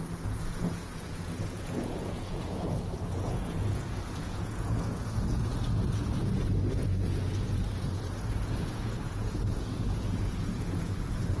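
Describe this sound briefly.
Heavy rain falling steadily on a roof, with a long roll of thunder rumbling underneath.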